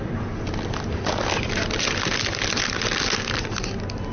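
Crinkling of paper or plastic food packaging being handled, a fast irregular run of crackles starting about a second in.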